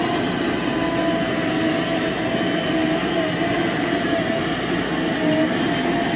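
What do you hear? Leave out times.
JCB 3DX Xpert backhoe loader's diesel engine running under load as it loads sand.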